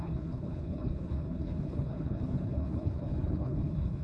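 Steady low rumble inside a Boeing 737's cabin as the airliner taxis after landing, engines and airframe running with no sudden changes.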